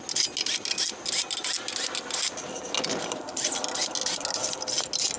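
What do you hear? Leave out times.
Light clicks, taps and scrapes of screws and a cordless drill-driver being worked on the compressor's sheet-metal cover, coming as a steady patter of short sharp sounds.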